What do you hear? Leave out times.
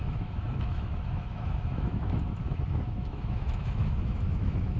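Steady wind rushing over the microphone of a cyclist riding at speed, with a faint steady hum underneath.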